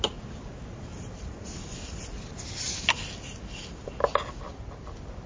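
Gloved hands handling a small plastic camshaft position sensor and its 3-pin wiring plug: light plastic clicks and taps with a soft rubbing of glove on plastic. There is one click about half a second in, a rub and click past the halfway point, and a quick pair of clicks near the end.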